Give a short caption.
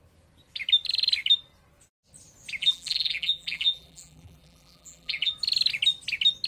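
Female prenjak calling its rapid rattling 'ngetir' call.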